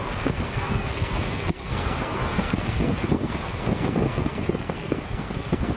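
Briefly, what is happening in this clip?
Wind buffeting the microphone of a moving vehicle, over a steady low rumble of road and engine noise as it drives along.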